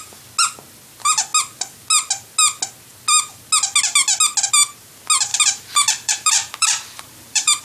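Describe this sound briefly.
Squeaker in a plush ladybug dog toy squeaking over and over as a Shih Tzu bites and chews it.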